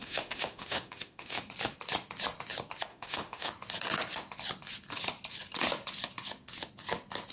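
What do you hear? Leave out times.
A tarot deck being shuffled in the hands.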